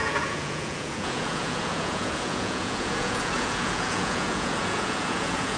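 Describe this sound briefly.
Street traffic on a wet road: a steady hiss of tyres and engines.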